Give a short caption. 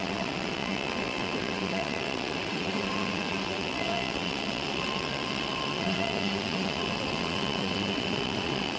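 Shinkansen bullet train at the platform: a steady hum and rush from its motors and electrical equipment, with several steady whining tones.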